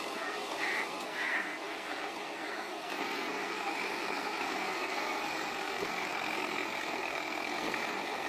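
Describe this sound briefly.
Tractor diesel engine running steadily under load while it drives a rotavator through a flooded paddy field.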